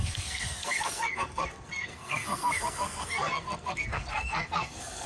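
A brood of Muscovy ducklings peeping: many short, high chirps, several a second, running on without a break.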